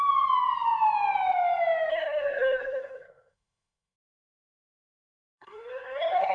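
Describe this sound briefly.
Emergency-vehicle siren in a slow wail.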